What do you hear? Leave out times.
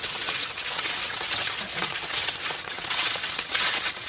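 Aluminium foil being handled and folded into a food packet: scattered taps and clicks with one sharp knock.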